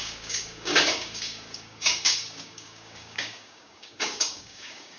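Footsteps and clunks of people moving through an empty walk-in cold room: about eight sharp, separate knocks, the loudest in the first half, over a faint low hum that stops about three and a half seconds in.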